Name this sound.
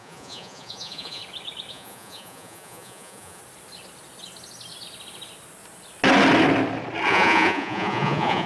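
songbird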